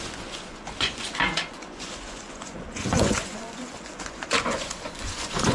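A series of about six irregular knocks and clatters, a second or two apart, some with a duller thud behind them.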